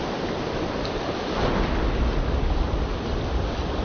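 Surf washing and breaking over breakwater rocks, with wind buffeting the microphone; the wash swells louder about one and a half seconds in.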